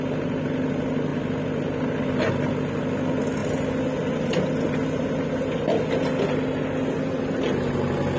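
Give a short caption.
JCB 3DX backhoe loader's diesel engine running steadily at low revs.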